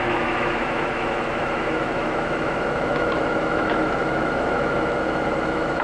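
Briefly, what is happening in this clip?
Steady hissing hum of a spaceship in flight, a soundtrack effect.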